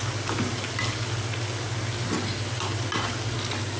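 Spatula stirring pasta, noodles, chopped tomatoes and onions in a wok: a few irregular scrapes and taps against the pan over a faint sizzle of frying, with a low steady hum underneath.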